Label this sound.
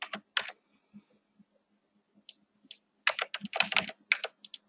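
computer keyboard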